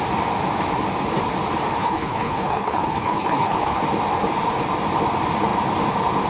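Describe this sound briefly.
Steady running noise of a passenger train heard from inside the carriage: an even rumble with a constant mid-pitched hum and a few faint ticks from the wheels on the rails.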